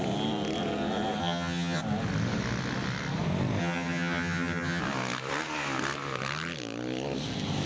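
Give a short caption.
Motocross dirt bike engines revving on the track, several at once, their pitch repeatedly climbing and dropping as the riders accelerate and shift gears.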